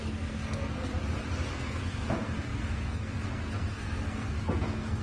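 Steady low rumble of machinery or an idling engine with a constant hum through it, and two faint knocks about two and four and a half seconds in.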